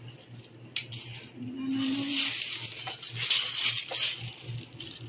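Small plastic diamond-painting supplies being handled: a sharp click about a second in, then a rustling, rattling stretch for about two and a half seconds.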